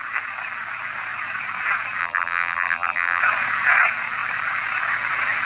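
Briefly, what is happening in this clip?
Playback of a ghost-box session through a small speaker.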